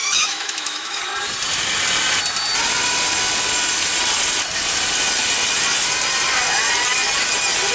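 A hand wrench ratcheting on a bolt in a quick run of clicks, then a steady hiss with faint tones from about one and a half seconds in.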